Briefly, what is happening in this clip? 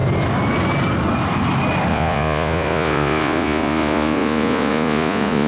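Boeing P-8 Poseidon's twin CFM56-7 turbofans on a low pass overhead.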